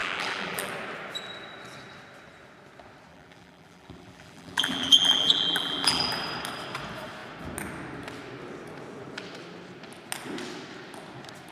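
Table tennis rally: the celluloid ball clicking sharply off rubber bats and the table top, the hits echoing in a large hall. A burst of quick clicks comes about four seconds in, with short high squeaks, likely sports shoes on the hall floor.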